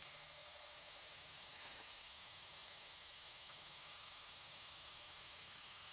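Steady high-pitched hiss, with a faint low hum that comes and goes.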